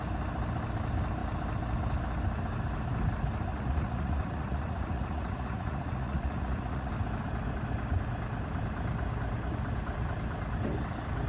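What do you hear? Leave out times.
Scania 82M truck's diesel engine running steadily while its hydraulic loader crane works, the boom being raised and extended.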